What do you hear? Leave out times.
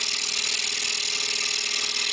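Excalibur scroll saw running steadily, its fine blade cutting a tight curve in a thin wooden plaque as the piece is turned by hand.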